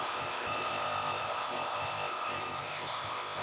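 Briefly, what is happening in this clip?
DIY quadcopter spray drone's motors and propellers running in hover, a steady pitched hum that shifts slightly in pitch.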